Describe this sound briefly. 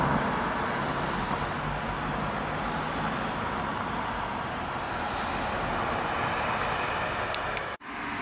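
Street traffic noise.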